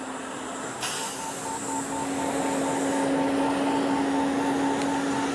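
Honda Dio scooter riding along, its single-cylinder engine giving a steady hum that grows louder from about half a second in. Wind hiss over the helmet camera also comes in about half a second in.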